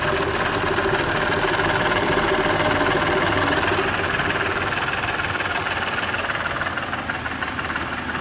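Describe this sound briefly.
BMW N52 straight-six engine running with a loud rattle from the cylinder head. The rattle comes from the exhaust VANOS variator, whose bolts have sheared off so the exhaust camshaft can move back and forth.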